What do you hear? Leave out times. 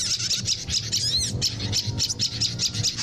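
A dense, unbroken chorus of recorded songbird calls, mainly agitated sooty-headed bulbul chatter mixed with sunbird and prinia calls, layered as a bird-trapping lure track. Rapid high chirps and trills overlap without pause, over a faint low hum.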